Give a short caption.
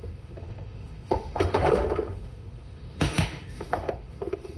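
Kitchenware clattering as potatoes are drained.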